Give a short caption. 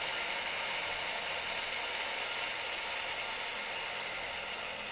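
Vegetable broth poured into a hot pan of orzo toasted in butter and olive oil, the pan hissing and sizzling as the liquid hits.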